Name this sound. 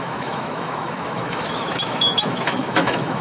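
bell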